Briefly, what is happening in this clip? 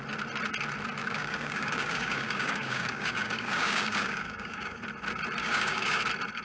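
Engineless soapbox cart rolling fast downhill: a loud, steady rush of its wheels on the asphalt and air going past, with some rattle from the cart.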